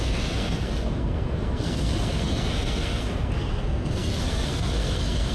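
Outdoor walking ambience: a steady low rumble, with a higher hiss that comes and goes in spells of a second or two.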